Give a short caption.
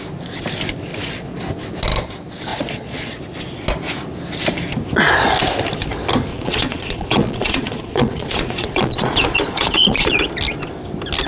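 Ratchet turning a spark plug socket on an extension to back a freshly loosened spark plug out of its threads.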